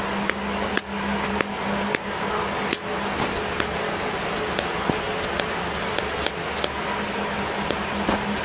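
A camera's shutter-speed and ISO dial wheel clicking step by step through its detents: a string of sharp, irregularly spaced clicks, about one or two a second, over a steady low hum.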